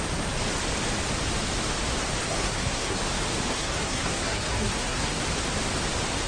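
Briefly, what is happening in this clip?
Steady pink noise: soft static like a radio not tuned to a station, even and unchanging.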